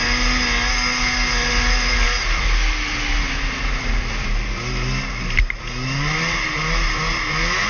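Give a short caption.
Racing snowmobile's two-stroke engine revving through laps of an oval.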